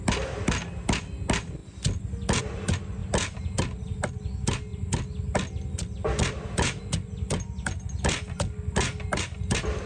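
Steady, rapid knocking of food preparation, about three heavy strikes a second, over a low steady hum.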